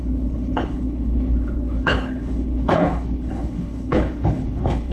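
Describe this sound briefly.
A utensil clinking and scraping against a glass mixing bowl as flour, egg and water are stirred into a batter.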